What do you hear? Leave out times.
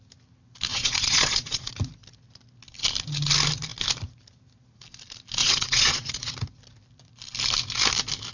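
2021 Elite football card packs being torn open one after another by hand.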